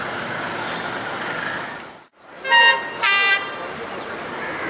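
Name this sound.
train horn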